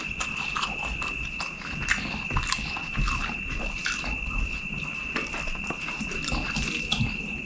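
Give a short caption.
Close-up eating sounds: wet chewing, lip smacking and occasional crunchy bites of rice and curry eaten by hand, with fingers mixing the rice and curry. A thin steady high-pitched tone sits under it.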